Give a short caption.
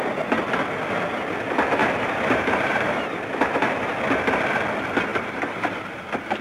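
Steam tram locomotive running with its train.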